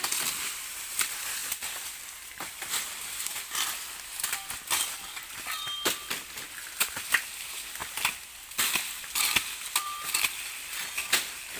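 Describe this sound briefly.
Dry sugarcane leaves crackling and rustling as canes are cut and pulled down by hand, with frequent sharp snaps and chops of the stalks at irregular intervals.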